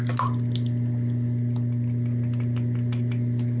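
An egg being cracked and dropped into a stainless-steel bowl of steamed broccoli: a sharp tap about half a second in, then faint scattered clicks and ticks. A steady low hum runs under it all.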